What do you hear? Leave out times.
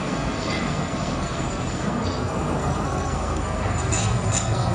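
City trams running past on street track.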